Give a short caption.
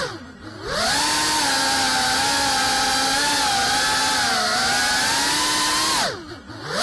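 FPV quadcopter's brushless motors and propellers whining at high speed.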